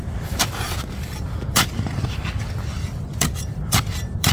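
Long-handled steel ice chopper striking down into hard-packed, frozen snow, about six sharp chopping impacts at uneven intervals. The snow has sat and hardened, so it has to be broken up. A steady low rumble runs underneath.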